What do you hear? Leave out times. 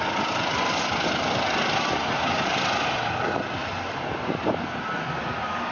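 Street traffic: a vehicle driving past.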